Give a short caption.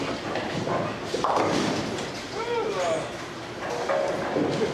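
Bowling alley sound: continuous background chatter of bowlers, broken several times by the thud and crash of bowling balls hitting the lanes and pins.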